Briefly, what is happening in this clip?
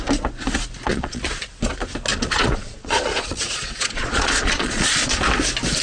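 Irregular scrapes, rubs and knocks from hands working wiring and the metal panel of a Trane TAM9 air handler, over a steady low hum from the running system.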